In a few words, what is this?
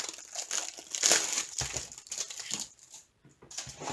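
plastic wrapping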